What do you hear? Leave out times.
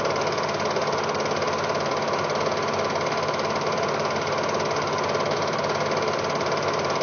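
Cine film projector running: a steady mechanical clatter from the film-advance mechanism.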